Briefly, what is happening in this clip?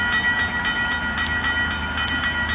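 HO-scale model freight train rolling past a grade crossing: the cars' wheels run on the track under a steady metallic ringing from the crossing bell.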